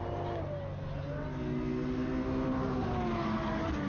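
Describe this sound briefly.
Ferrari sports car engine running with a steady low idle note.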